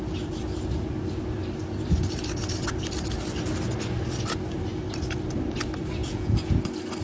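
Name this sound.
knife scraping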